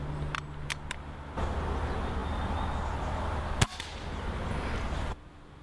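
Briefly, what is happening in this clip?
Crosman 1720T PCP air pistol firing .177 pellets.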